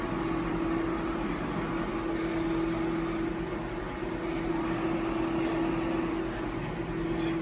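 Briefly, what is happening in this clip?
Drive motor of a Siemens E.CAM gamma camera's imaging bed running with a steady hum as the bed is raised.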